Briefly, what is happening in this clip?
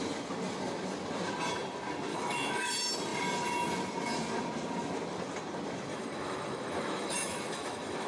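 Freight train of railroad tank cars rolling past: a steady rumble of steel wheels on rail with a faint steady squeal.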